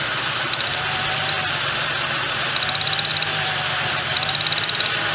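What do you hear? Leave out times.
Ford Ranger 4.0L V6 idling with a solid misfire, caused by a bad spark plug.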